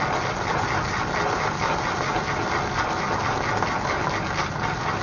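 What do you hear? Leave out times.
Shaving brush whipping shaving soap into lather in a bowl: a steady wet swishing made of quick, even strokes. The brush is pressed down into the bowl as the lather builds and thickens.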